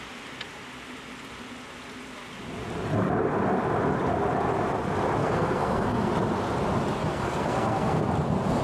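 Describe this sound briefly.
Steady rain falling on the street.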